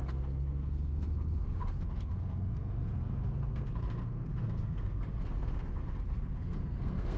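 Vehicle engine running steadily with road and wind noise, heard onboard, with frequent light clicks and knocks over it.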